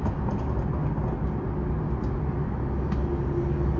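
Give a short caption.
Plastic door trim and its clips being pried and pulled off a Perodua Myvi door, with a few sharp clicks and snaps as the clips let go, over a steady low vehicle rumble.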